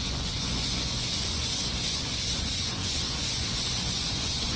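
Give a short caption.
Footsteps of a person walking over dry fallen leaves and dirt, a crunching scrape in a steady walking rhythm, with a steady low rumble of road traffic underneath.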